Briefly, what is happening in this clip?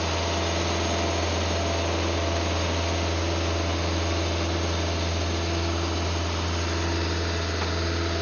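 Cooks AC36 hydraulic portable sawmill running steadily, its engine and band blade making a continuous drone with a strong low hum.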